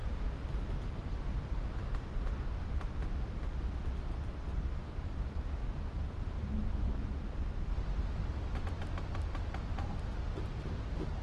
poplar woods, Drava river, Slovenia - creaks, winds, distant traffic hum